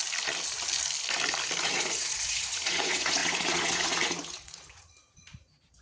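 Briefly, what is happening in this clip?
A stream of water pouring onto grated coconut in a plastic bowl, adding water for squeezing out coconut milk.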